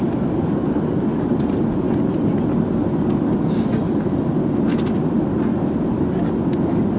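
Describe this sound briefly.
Airbus A380 cabin noise during descent: a steady low rushing drone of engines and airflow heard from inside the cabin, with a faint thin whine above it.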